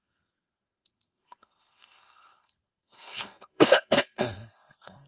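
A person coughing: a breath in, then a quick run of three sharp coughs about four seconds in, with a weaker one after.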